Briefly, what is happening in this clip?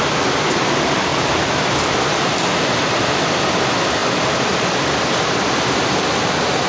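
Steady rush of the Paraguaçu River's whitewater pouring over rock ledges and boulders.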